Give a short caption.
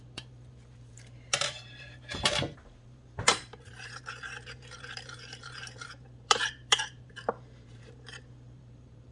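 Metal fork and spoon stirring a flaxseed-and-water mix in a china bowl, scraping against the bowl.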